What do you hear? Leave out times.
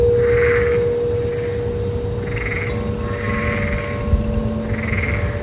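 Quartz crystal singing bowl holding a steady, slowly fading tone.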